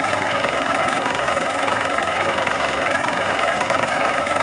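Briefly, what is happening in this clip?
Metal lathe running steadily with a hum and whine from its motor and gears while machining an edge of a copper plate held in the chuck.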